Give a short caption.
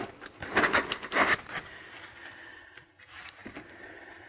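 Foam packing being pulled off a resin wash-and-cure machine and handled.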